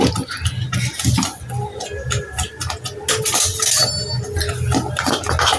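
Thick ground masala paste frying in oil in a pan on a medium flame, sputtering with faint irregular pops and crackles.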